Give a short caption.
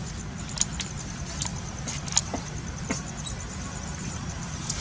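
Outdoor ambience: a steady low rumble under a high, fast, even insect trill.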